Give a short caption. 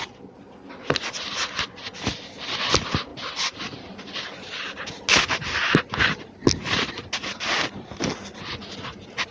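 Repeated short scraping and rubbing sounds.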